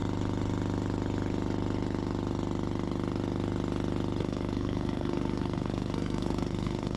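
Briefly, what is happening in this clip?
Outrigger boat's (bangka's) engine running steadily at constant speed while the boat is under way.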